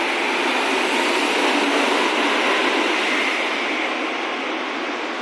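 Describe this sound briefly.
Berlin U-Bahn H-series train pulling out of an underground station alongside the platform: loud rolling and running noise with a faint rising whine as it gathers speed.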